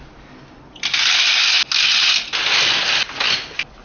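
Hotel room curtains drawn open along their track, the runners rattling and the fabric swishing in a few pulls that start about a second in and stop just before the end.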